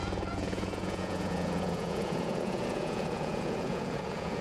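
HH-60G Pave Hawk helicopter flying past close by, its main rotor beating rhythmically over the turbine noise. The deep beat fades after about a second and a half as it pulls away, leaving a steady rushing rotor noise.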